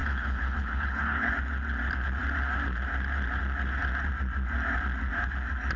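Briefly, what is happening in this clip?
Off-road race car's engine running hard at racing speed across dirt, picked up by a camera mounted on the car, with a strong steady low rumble from vibration and wind on the microphone.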